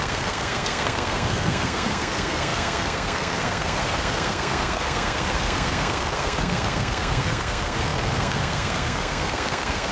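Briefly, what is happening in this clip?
Heavy rain falling steadily on broad banana and palm leaves, a dense even hiss. A few low rumbles rise out of it.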